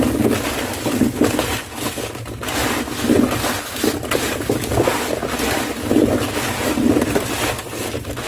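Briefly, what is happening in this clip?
A hand tossing diced Korean radish cubes coated in salt and sugar in a large bowl. The cubes rustle and knock against each other and the bowl.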